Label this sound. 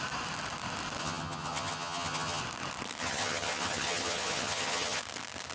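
firework fountain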